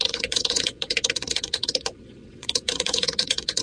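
Typing on a MacBook laptop keyboard: quick key clicks in two runs, with a short pause about halfway.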